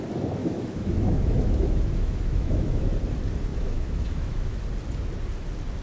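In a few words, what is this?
thunderstorm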